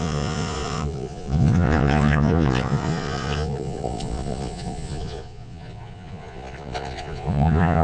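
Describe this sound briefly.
Underwater breathing of a diver on a regulator fed by a Brownie's tankless hookah system, heard up close.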